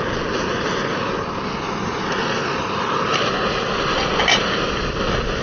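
MSR PocketRocket 2 gas canister stove burning with a steady roar. A single sharp knock sounds about four seconds in.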